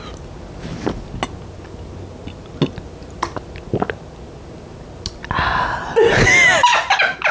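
Close-up mouth sounds of a person drinking from a plastic water bottle, ASMR-style: scattered soft clicks of sips, gulps and lips. About five and a half seconds in comes a loud breathy vocal exhale lasting about two seconds.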